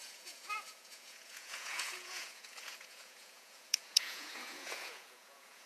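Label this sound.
voice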